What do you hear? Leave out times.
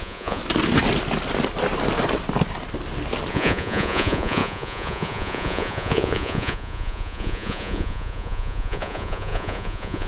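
A Jeep Gladiator Rubicon crawling an off-road trail: the engine runs steadily at low speed under irregular crunches, knocks and scrapes from the tyres and chassis over rock and mud.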